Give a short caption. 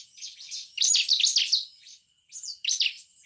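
Bar-winged prinia (ciblek) singing.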